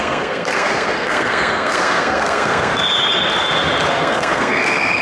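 Crowd hubbub echoing in a large sports hall, with scattered knocks. A high whistle sounds a little past the middle, and a longer, slightly lower whistle starts near the end.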